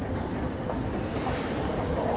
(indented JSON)
{
  "title": "Bruxelles Airport (BRU), Belgium - on the sliding carpets",
  "date": "2012-10-25 08:45:00",
  "description": "Brussels airport, passengers arriving at the terminal and carrying trolleys on the sliding carpets connecting the terminal with the departure gates",
  "latitude": "50.90",
  "longitude": "4.48",
  "altitude": "37",
  "timezone": "Europe/Brussels"
}